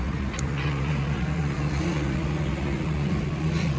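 Engine and road noise of a moving vehicle heard from inside the cab, with a steady engine drone that settles in just under half a second in. A single short click comes just before the drone starts.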